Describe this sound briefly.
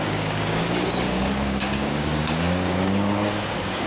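Road traffic: car engines driving past and pulling away.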